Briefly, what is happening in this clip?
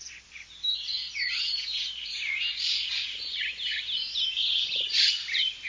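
Small birds chirping and twittering in a busy chorus of rapid short notes.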